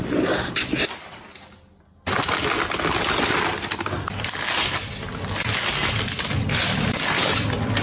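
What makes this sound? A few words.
noodle slurping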